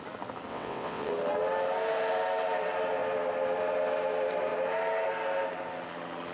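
Steam locomotive whistle sounding one long chime blast of several notes at once, lasting about four and a half seconds. It swells up with a slight rise in pitch about a second in.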